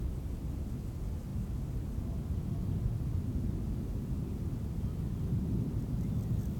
berlin, kölner damm: brachland - borderline: fallow land
crickets in the formely "cord of death" of the berlin wall
borderline: august 3, 2011
Berlin, Germany, 3 August 2011, 18:35